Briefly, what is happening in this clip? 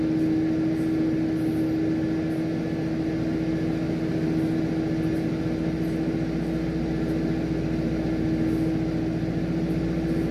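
Steady loud drone of a Boeing 777-300ER and its pushback tug during pushback, heard close beside the nose gear, with a constant low hum.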